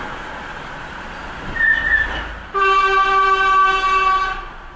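Vehicle horn sounding one long blast of about two seconds over steady road traffic noise, a warning at a lorry that fails to give way. A short high squeak comes just before the blast.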